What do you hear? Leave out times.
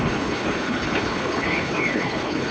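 Pre-war Berlin S-Bahn class 477 electric train pulling into the platform.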